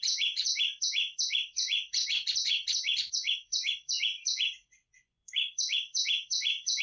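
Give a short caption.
Prenjak lumut singing gacor.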